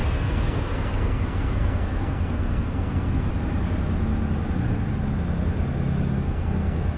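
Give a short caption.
Steady on-board riding noise from a Honda NC750X at low speed: a deep, constant rumble of wind on the bike-mounted microphone over the parallel-twin engine, with the hiss of tyres on a wet road.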